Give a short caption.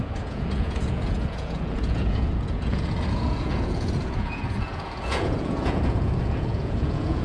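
A vehicle's engine running with a steady low rumble.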